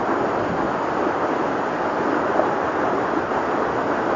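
Small waterfall pouring into a rocky creek pool: a steady rush of falling water.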